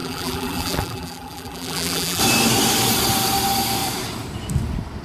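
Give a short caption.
Small vehicles driven by Di Pietro compressed-air rotary motors moving across a driveway, their sound rising and falling in several passes.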